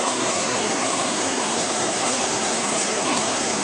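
Steady, even background hiss with no distinct event in it.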